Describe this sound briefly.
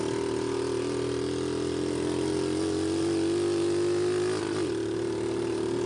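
Small dirt bike's engine running under way as it is ridden.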